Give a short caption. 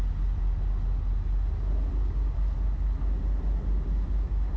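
Fishing party boat's engine running steadily underway, a deep throbbing drone with a regular pulse.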